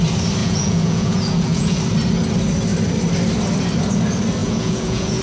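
Pita bread production line running: the tunnel oven and wire conveyors give a steady, loud machine drone with faint steady hums above it.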